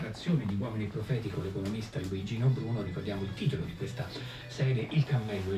"Jour du Printemps au marché aux temps du COVID19" Soundwalk
Saturday March 21th 2020. First Spring day at the Piazza Madama Cristina open market at San Salvario district, Turin.
Eleven days after emergency disposition due to the epidemic of COVID19.
Start at 10:12 a.m. end at 10:41 a.m. duration of recording 29’49”
The entire path is associated with a synchronized GPS track recorded in the (kmz, kml, gpx) files downloadable here: